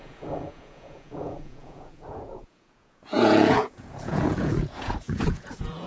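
Bear growling in short pulses, about two a second. It cuts off to silence, then gives a loud roar a little after two and a half seconds in, followed by rough, broken growling.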